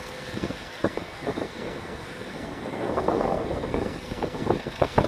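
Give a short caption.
Flying-swing ride in motion, heard from the seat.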